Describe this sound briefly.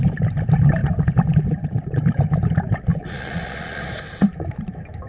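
A swimmer breathing hard, picked up with the camera underwater.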